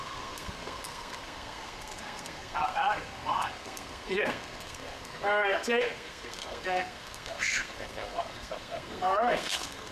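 Indistinct talking from people at the foot of the climb, in short broken phrases from about two and a half seconds in. Before that, a faint steady high tone slowly sinks in pitch and fades.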